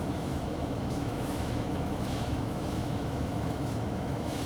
Carrer de Joan Blanques, Barcelona, España - Rain25032020BCNLockdown
Rain field recording made from a window during the COVID-19 lockdown.
Catalunya, España, 25 March